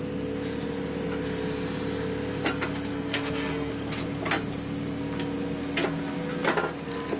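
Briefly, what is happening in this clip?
An engine running at a steady speed, holding one pitch throughout, with a handful of sharp wooden knocks as pieces of firewood strike each other.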